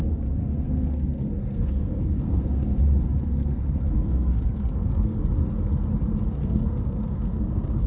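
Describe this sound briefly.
Car engine and road noise heard from inside the cabin while the car is driving slowly: a steady low rumble.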